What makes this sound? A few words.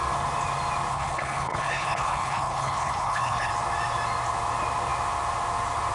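turkey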